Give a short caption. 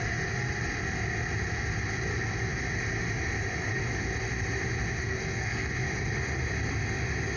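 TIG welding arc on 2-inch schedule 10 stainless steel pipe, burning with a steady, even hiss as the root pass is tied in.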